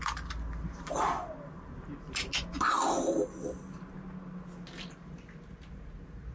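A drink can's tab cracked open with a sharp click, then a few small metallic clicks from handling the can and two short breathy hisses, followed by quieter sipping.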